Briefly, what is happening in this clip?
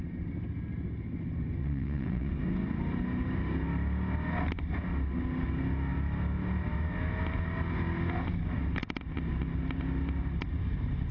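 1976 Ford Mustang II Cobra II's 302 V8 heard from inside the car under hard throttle.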